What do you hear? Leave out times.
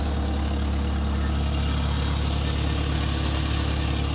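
Mustang skid steer's engine idling steadily.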